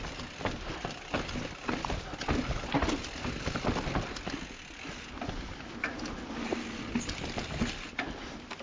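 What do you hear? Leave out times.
Mountain bike riding down a rough dirt trail: tyres rolling and crunching over dirt and stones, with irregular knocks and rattles from the chain and frame over bumps.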